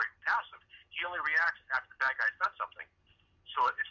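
A man talking over a telephone line, with a brief pause about three seconds in.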